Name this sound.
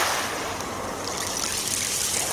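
sea waves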